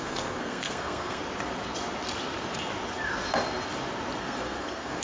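Fingers mixing rice and curry on a steel plate by hand: scattered small clicks and taps on the metal, with one sharper click a little past halfway.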